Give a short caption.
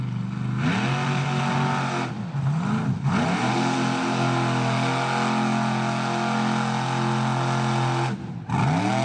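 Supercharged mud-truck engines revving hard again and again, the pitch climbing and falling with each stab of the throttle.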